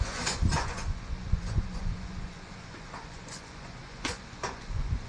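Tubular metal step stool being handled and set in place: a quick cluster of knocks and clanks near the start, then single sharp knocks every half second or so toward the end.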